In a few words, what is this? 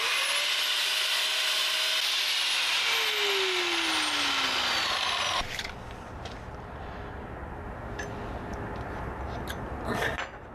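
angle grinder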